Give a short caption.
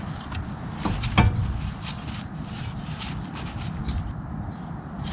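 Light clicks and taps of hands handling brake parts and supplies at a car's front wheel hub, over a steady low rumble.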